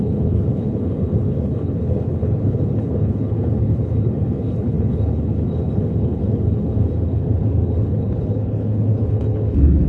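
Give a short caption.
Jet airliner's turbofan engines heard from inside the cabin during takeoff and climb-out, a loud steady rumble with a steady hum.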